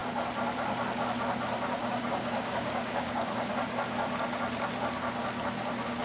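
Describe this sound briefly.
HO-scale model tank cars rolling along the layout's track: a steady clattering rattle of small metal wheels on rail, with a constant low hum underneath.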